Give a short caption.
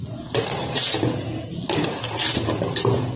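Wire whisk beating thick chocolate cake batter in a steel bowl.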